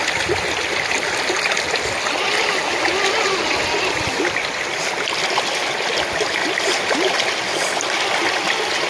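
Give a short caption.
River water flowing and rushing over stones, a steady shallow-stream sound.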